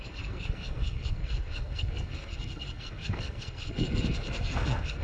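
Birds calling in a fast run of short, sharp notes, about five a second, which die away a little past halfway, over a steady low rumble of wind on the microphone.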